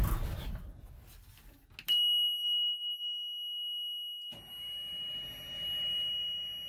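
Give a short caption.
A few clunks and knocks of climbing into the M1090 LMTV cab.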